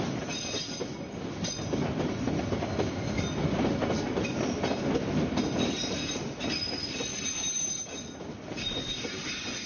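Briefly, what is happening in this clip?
A train running past on the rails.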